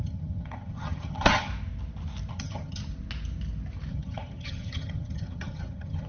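Tortilla chips crackling and clicking in a bowl as an African grey parrot picks through them with its beak, a run of irregular sharp clicks with one louder crack about one and a half seconds in.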